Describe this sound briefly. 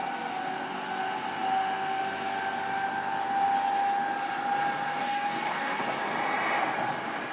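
E233 series electric train running, heard from inside a motor car: the traction motor and inverter whine rises slowly in pitch as the train gathers speed, over a steady rumble of wheels on rail.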